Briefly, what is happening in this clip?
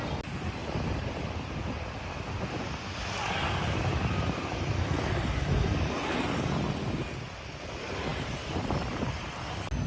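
Street traffic: cars and motorbikes driving past on an urban road.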